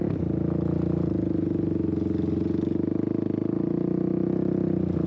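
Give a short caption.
ATV engine running steadily at an even pace under way on a trail, with a few knocks and rattles along the way.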